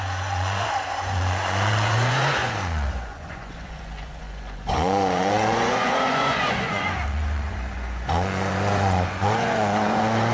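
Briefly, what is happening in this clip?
Lada Niva's engine revving hard and easing off again and again as the 4x4 churns through deep snow, wheels spinning and throwing up snow.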